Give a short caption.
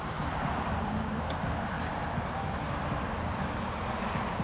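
Players shouting and calling out across an outdoor softball field over a steady low background rumble. Now and then there is a sharp knock.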